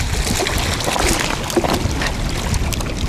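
Small, irregular water splashes in shallow water among stones as a hooked crucian carp is drawn in to the bank, with a low wind rumble on the microphone.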